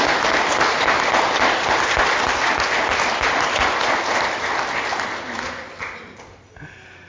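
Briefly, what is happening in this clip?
Congregation applauding.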